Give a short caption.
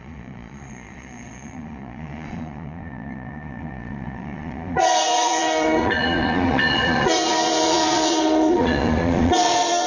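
Diesel freight locomotives rumble louder and louder as they approach.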